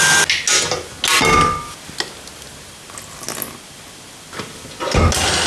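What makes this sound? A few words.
stand mixer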